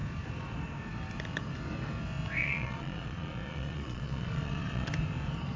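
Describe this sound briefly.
A cat crunching dry kibble, a few faint sharp crunches over a steady low hum.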